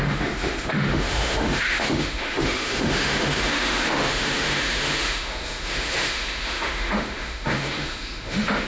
Beitou, Taipei - Being renovated house
Being renovated house, Binaural recordings+Zoom H4n +Contact Mic.
Taipei City, Taiwan